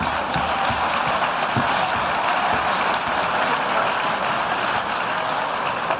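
Audience applauding: a dense, steady clapping that starts to fade near the end.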